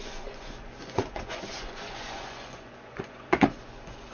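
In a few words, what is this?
cardboard box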